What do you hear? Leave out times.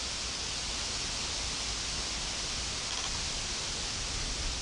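Wind blowing through the trees.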